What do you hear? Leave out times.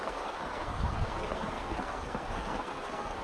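Shallow mountain stream rushing and gurgling over rocks close by, a steady noisy wash that starts abruptly a moment in.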